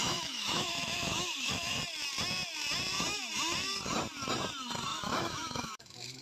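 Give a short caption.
Small two-stroke engines of RC tunnel-catamaran powerboats revved in quick blips on their stands, pitch rising and falling over and over.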